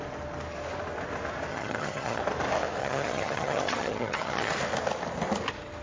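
Skateboard wheels rolling over paving slabs, with sharp clacks of the board on the ground during flip tricks; the loudest clack comes shortly before the end.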